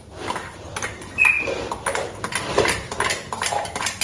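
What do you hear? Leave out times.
Repeated clinks and knocks of kitchen vessels and lids being handled.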